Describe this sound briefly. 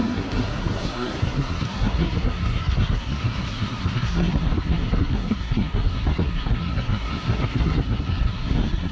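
Outdoor unit of a 2006 Trane XL16i heat pump starting up in heat mode.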